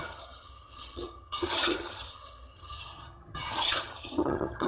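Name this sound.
spoon in pan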